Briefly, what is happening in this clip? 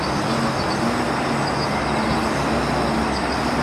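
Electric motor and propeller of a small RC aerobatic biplane (AXI brushless motor) buzzing.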